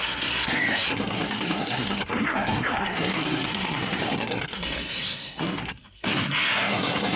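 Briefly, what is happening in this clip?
Heavy gunfire: a machine gun and rifles firing continuously in dense volleys, with a couple of brief lulls.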